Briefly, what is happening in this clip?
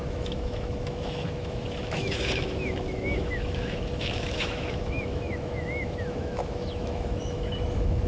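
Outdoor waterhole ambience: wind rumbling on the microphone.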